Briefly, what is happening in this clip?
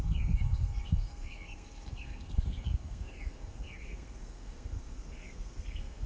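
Wind buffeting the microphone in gusts, with small birds chirping over and over in short notes.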